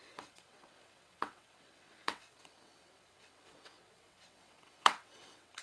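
Fingernails picking at tape on a plastic-wrapped canvas roll, trying to lift its end: a handful of sharp, irregular clicks, the loudest about five seconds in.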